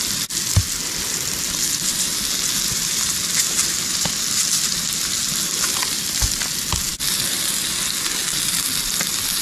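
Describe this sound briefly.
Food frying in hot oil in a cast-iron skillet, a steady sizzle.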